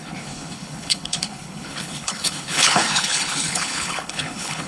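Light clicks and knocks of fishing gear handled in a boat: a few quick clicks about a second in, a sharp knock a little after two seconds, and a louder clatter with a brief ringing near three seconds, over a low steady hum.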